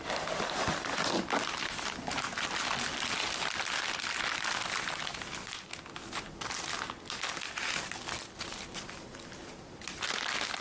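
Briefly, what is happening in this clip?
Plastic packaging crinkling as hands handle thin plastic bags of chocolate chips.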